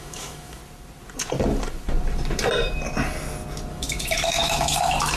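Spoiled, lumpy milk being poured. A knock comes about a second in, then scattered splashes and glugs, and near the end a filling sound rises in pitch.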